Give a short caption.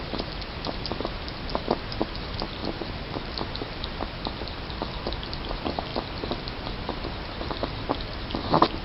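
A hedgehog feeding from a metal dish, making irregular soft clicking and smacking mouth sounds.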